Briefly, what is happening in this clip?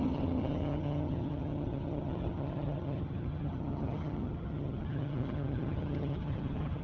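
Riding sound from a moving scooter: wind rumble on the microphone throughout.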